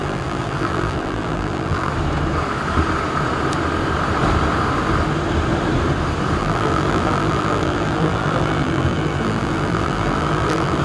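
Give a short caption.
Motorcycle engine running steadily at road speed, heard on board the riding bike.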